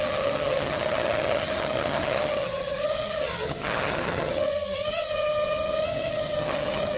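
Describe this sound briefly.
Brushless motors and propellers of an FPV racing quadcopter, heard from the quad's onboard camera.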